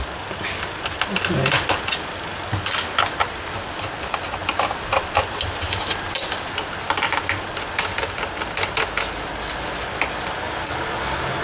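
Irregular small clicks and taps of fingers working a laptop's plastic underside, prying off its rubber feet and setting the small parts down, with a quick run of clicks near the end.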